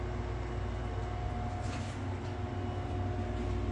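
Steady mechanical hum of an air conditioning unit running, a low drone with a few constant tones, with a brief faint click about two seconds in.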